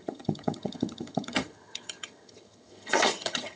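Small ink pad of clear glue medium being dabbed quickly onto clear stamps: a run of light rapid taps, then a louder short clatter of handling at the stamping platform a little over two and a half seconds in.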